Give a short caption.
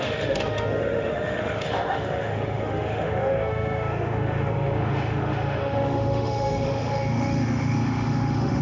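A vehicle engine running steadily while driving over rough pasture.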